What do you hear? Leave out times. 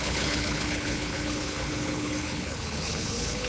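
Engines of small dump trucks running steadily as the loaded trucks drive off. Later a Caterpillar E120B excavator's engine runs under load while it digs.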